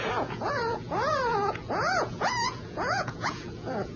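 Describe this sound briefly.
Puppy howling: one long howl sliding down in pitch.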